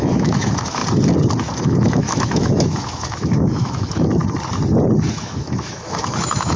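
Mountain bike clattering over a rough dirt trail: rhythmic thumps and rattles, about two a second.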